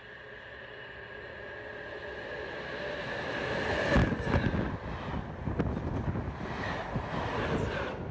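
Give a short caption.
Test train hauled by Class 73/9 electro-diesel locomotives approaching and passing at speed.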